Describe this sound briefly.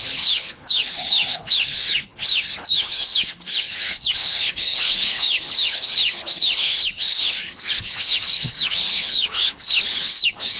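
Garangan (mongoose) lure call played loud.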